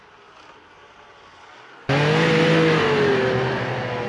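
Yamaha RS 1000 snowmobile's four-stroke three-cylinder engine running: faint and distant at first, then about two seconds in suddenly loud and close as it pushes through deep snow, its pitch dipping slightly and then holding steady.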